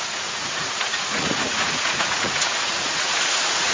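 Strong storm wind rushing through trees, with gusts buffeting the microphone in irregular low rumbles.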